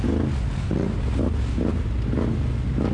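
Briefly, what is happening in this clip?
ATV engine running at a steady pitch while riding a rough trail, with frequent clattering knocks and rattles from the machine bouncing over ruts and mud.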